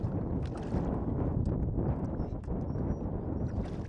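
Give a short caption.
Wind buffeting the microphone: a loud low rumble, broken by small splashes and knocks as a bass is handled in the water beside the boat.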